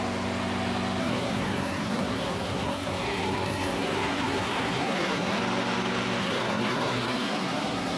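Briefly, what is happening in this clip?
Steady electrical hum of running aquarium equipment, a motor-driven filter or pump, over a soft hiss of bubbling water.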